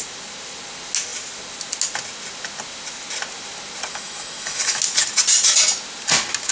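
Small clicks and scrapes as the Grafyx Solution replica graphics board is pressed and worked onto the connector of a TRS-80 Model 4 motherboard. The clicks come singly at first, thicken into a busy run of clicking and scraping about four and a half seconds in, then end in a sharp click near the end as the board seats.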